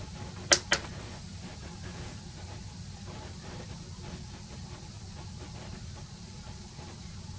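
Two quick clicks about half a second in: the push-button on a DROK transistor tester pressed and released to power it up and start a test. After that only a faint, steady low hum.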